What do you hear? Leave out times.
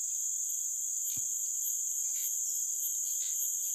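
Steady chorus of insects, several shrill high-pitched tones held without a break.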